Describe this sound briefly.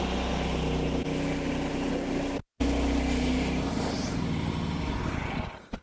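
Small gasoline engine of a Woodland Mills HM130 portable bandsaw mill running steadily.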